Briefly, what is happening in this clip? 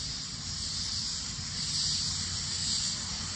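Cass Scenic Railroad's No. 4, a Shay geared steam locomotive, approaching at low speed with hissing steam and soft exhaust chuffs over a low rumble. It grows steadily louder as it draws near.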